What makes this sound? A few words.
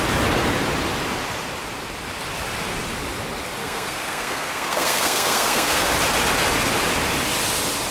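ocean waves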